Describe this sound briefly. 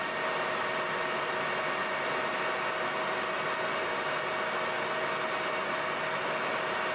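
Colchester Master 2500 centre lathe running under cut, its geared headstock giving a steady whine over the hiss of the tool turning the bolt blank.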